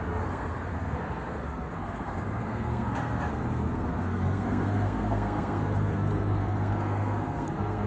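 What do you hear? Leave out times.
Street traffic.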